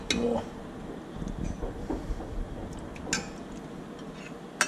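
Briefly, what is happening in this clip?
Utensils clinking against bowls and dishes as food is served.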